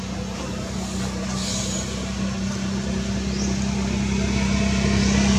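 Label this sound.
motor vehicle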